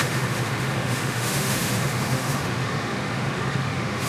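Steady vehicle hum heard from inside a car's cabin, a low even drone under a wash of noise.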